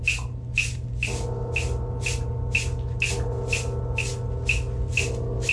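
Clock ticking, an even two ticks a second, over a steady low hum; faint held tones come in about a second in.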